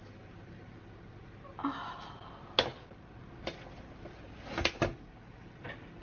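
A metal baking tray of biscuits is taken out of the oven and set down on a glass cooktop: a few sharp knocks and clicks of metal, with the loudest thump near the end.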